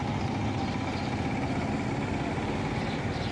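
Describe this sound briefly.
Steady road traffic noise: vehicle engines running as cars and other vehicles pass and wait.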